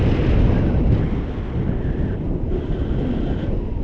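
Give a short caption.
Wind buffeting the camera microphone in flight under a tandem paraglider.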